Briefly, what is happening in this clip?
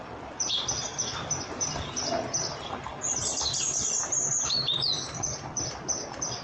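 Small songbirds chirping and trilling in quick high-pitched runs, over and over.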